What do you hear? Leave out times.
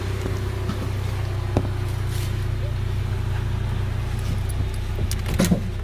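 A steady low hum with light clicks and rattles as someone climbs into a car.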